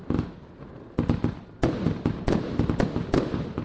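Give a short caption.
Vivid Pyrotechnics 'Bloodshot' 139-shot, 30mm-tube compound firework cake firing in rapid succession.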